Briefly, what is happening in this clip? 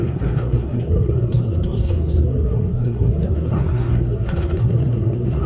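Metal forks scraping and clinking as they shred baked spaghetti squash into strands, in repeated short strokes.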